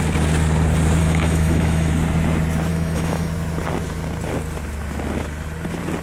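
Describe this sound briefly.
Snowmobile engine running steadily.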